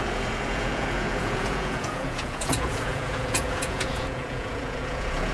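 New Holland T5.140 tractor's diesel engine running steadily, heard from inside the cab, with a few light clicks around the middle.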